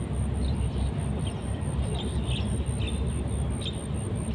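Outdoor riverbank ambience: a thin, high pulsing tone running steadily at an even rate, a few short bird chirps, and a low steady rumble underneath.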